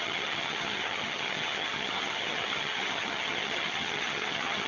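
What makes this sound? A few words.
warehouse ambience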